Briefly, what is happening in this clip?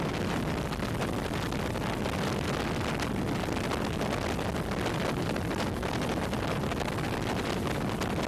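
Tow boat's motor running steadily at speed, mixed with heavy wind buffeting on the microphone and the rushing hiss of spray thrown up by a barefoot water skier.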